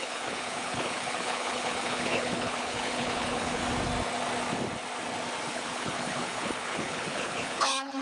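Steady noise of a Freightliner Cascadia semi-truck idling, with wind on the microphone and a low steady hum for the first half. A short toot about seven and a half seconds in.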